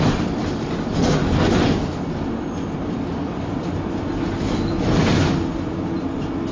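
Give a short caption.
Inside a 2018 Arboc Spirit of Freedom shuttle bus under way: steady drone of its GM Vortec 6.0 L V8 engine and road noise.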